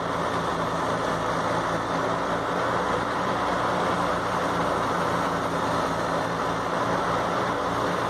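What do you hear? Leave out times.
Belarus 510 tractor's diesel engine running steadily under load while driving a wheat thresher.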